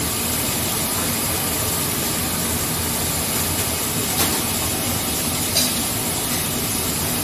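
Steady low rumble of a giant pot of noodle water at a full rolling boil, noodles cooking in it.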